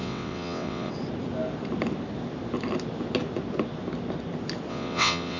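Locking pliers clamped on a seized front brake caliper piston of a 1976 Yamaha RD400C, being worked to pull it free: scattered metallic clicks and creaks, with one sharp click about four and a half seconds in.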